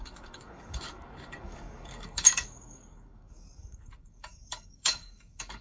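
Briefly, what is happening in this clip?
Sharp metal clicks and knocks of a bolt being fitted and hand-turned into a steel square-tube clothing rack joint.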